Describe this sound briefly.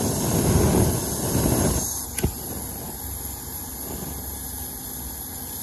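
Steady hiss of gas and air flowing through a small 3D-printed resin valveless pulse jet.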